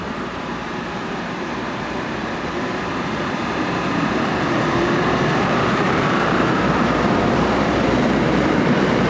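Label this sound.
commuter train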